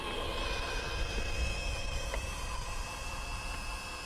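Cordless drill motor of a homemade chain-driven skateboard running flat out with a steady high whine, over a low rumble. The drill is spinning freely without driving the board, a sign that the bicycle chain has jumped off the sprocket.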